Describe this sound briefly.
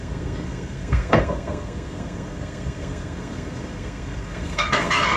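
Steady low kitchen hum.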